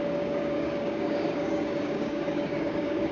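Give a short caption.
Yenar YF 60210 roll fluting machine running: a steady motor hum with a constant whine.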